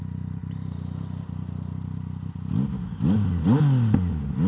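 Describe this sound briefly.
Motorcycle engine idling at a standstill.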